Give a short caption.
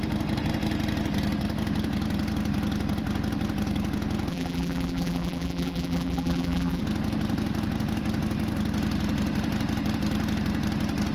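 Harley-Davidson Sportster Iron 883's air-cooled, fuel-injected Evolution 883 cc V-twin idling steadily, just started. It is circulating fresh oil: the pump draws it from the oil tank up through the engine after an oil change.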